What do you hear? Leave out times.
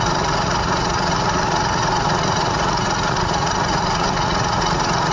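Honda NSR250R's two-stroke V-twin idling steadily at a standstill, with a rough, broken-sounding note.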